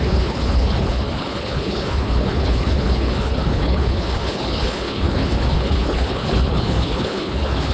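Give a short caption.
Tugboat under way: white water churning in its wake over a steady low rumble, with wind on the microphone.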